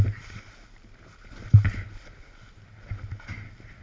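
Snowboard boots thudding and crunching in deep snow, with clothing rustling against the body-mounted camera. Two heavy thumps come about a second and a half apart, with lighter ones later.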